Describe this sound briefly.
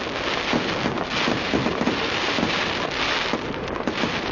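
Fireworks going off.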